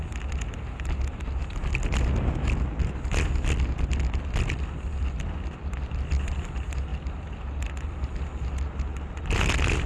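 Riding noise picked up by a bicycle-mounted camera: a steady low wind rumble on the microphone with many small clicks and rattles as the bike rolls over the street surface.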